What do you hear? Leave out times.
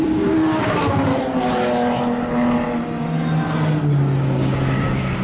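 Several racing car engines at hard throttle, pitch climbing through the revs and dropping sharply at each upshift or lift, more than one car heard at once as they come past.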